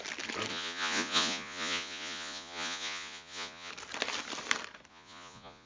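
Plastic parcel packaging crinkling and rustling in the hands as it is opened and a glasses case is pulled out of it. The crinkling stops about four and a half seconds in, leaving only faint handling sounds.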